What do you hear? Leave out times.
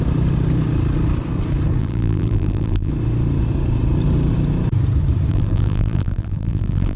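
Dirt bike engine running while riding, its pitch rising several times as the throttle is opened and easing off between.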